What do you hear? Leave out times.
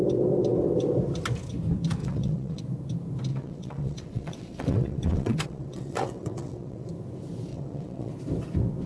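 Low, steady engine and road rumble inside the cabin of a Honda CR-V SUV on the move.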